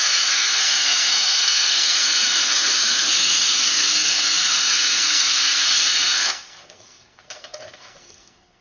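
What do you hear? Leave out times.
Cordless drill spinning a Mothers PowerBall foam polishing ball against a plastic headlight lens at high speed, polishing the hazed lens with compound.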